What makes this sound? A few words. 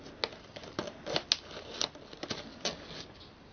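plastic cup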